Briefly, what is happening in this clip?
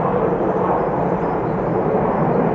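Jet noise from the four turbofan engines of a Boeing C-17 Globemaster III flying overhead.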